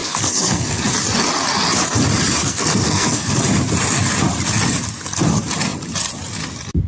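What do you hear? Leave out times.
A knife clicks against a wooden board in quick, uneven taps over a low rumble as green onion stalks are trimmed and stripped.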